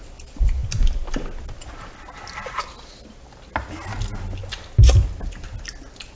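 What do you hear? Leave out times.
Close-miked mouth sounds of eating cream-sauce noodles.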